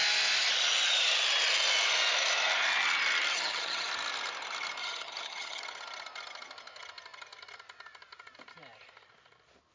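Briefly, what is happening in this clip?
A 2½-horsepower Skil circular saw running on a battery-fed 2000-watt inverter.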